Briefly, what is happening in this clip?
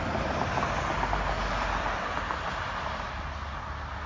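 Road traffic passing on a highway.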